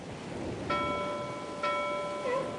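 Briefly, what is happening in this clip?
Channel intro sting: a rushing noise like surf or wind swells up from quiet.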